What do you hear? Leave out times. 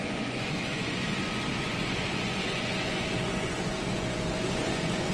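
Helicopter in steady flight heard from inside its cabin: the engine and rotor drone without a break, with faint steady whining tones above the drone.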